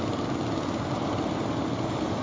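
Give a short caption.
Fishing boat's engine running in a steady drone as the boat comes in through the surf.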